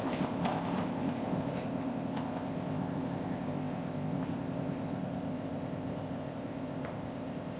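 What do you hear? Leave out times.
Komatsu PC360LC excavator's diesel engine running steadily under hydraulic load while it pulls down a building.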